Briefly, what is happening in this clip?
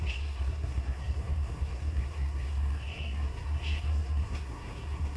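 Handheld hot-air plastic welding gun running steadily, its blower giving a constant low hum and hiss as it heats a waterstop joint for welding. A few short high chirps sound over it.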